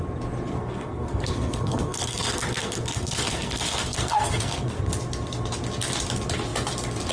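Trading cards clicking as they are shuffled in the hands, then a foil Panini Chronicles card pack crinkling as it is torn open. The crinkling is loudest in the middle, with one sharp snap about four seconds in and more crinkling near the end.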